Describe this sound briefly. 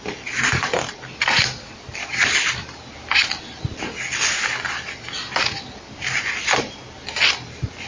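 Sheets of 4x4 inch scrapbook cardstock being handled and laid one by one onto a pile.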